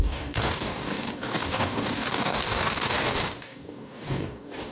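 Crisp crunching of fried food being chewed close to the microphone: dense crackling for about three seconds, then dying down.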